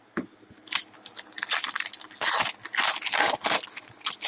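Foil wrapper of a Panini Certified basketball card pack being torn open and crinkled by hand, a quick series of tearing and rustling strokes that is loudest just past the middle.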